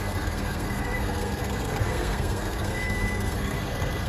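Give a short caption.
Toyota hybrid system demonstration model running its reverse-mode sequence.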